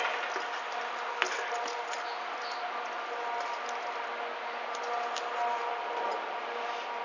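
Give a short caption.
A steady mechanical hum holding a few even tones.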